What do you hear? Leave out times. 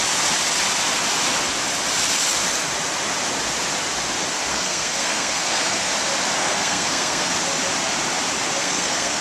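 Ocean surf washing and breaking in the shallows: a steady hiss of foaming water.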